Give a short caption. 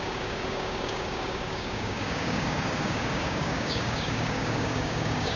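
Street traffic noise: a steady rumble of passing cars.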